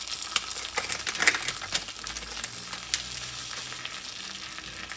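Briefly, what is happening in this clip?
Takoyaki frying in a hot sandwich cooker on a portable gas stove.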